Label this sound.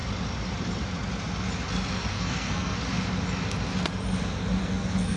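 diesel locomotive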